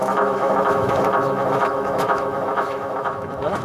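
A motor running steadily: a drone of several evenly spaced held tones, with a few light clicks over it.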